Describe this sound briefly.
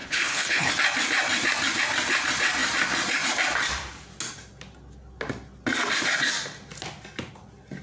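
Hand file rasping against the edge of a cut-out in a plastic electrical enclosure.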